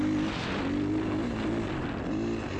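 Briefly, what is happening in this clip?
KTM 450 single-cylinder four-stroke dirt bike engine running under way, its pitch rising and falling as the throttle is opened and closed.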